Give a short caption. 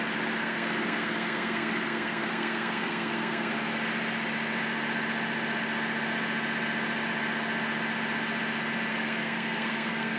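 John Deere 50 kW generator running steadily at constant speed, a loud even engine hum heard inside the spray-foam rig's trailer.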